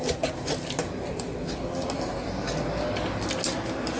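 Small metallic clicks and taps of a screwdriver working the screws of a stand fan's motor housing, a few in the first second and one sharper click about three and a half seconds in.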